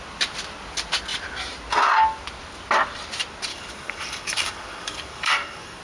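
Scattered sharp clicks and knocks of hands handling a small engine and its controls, with one short hissing burst about one and a half seconds in and a sharp click near the end. The engine is not running.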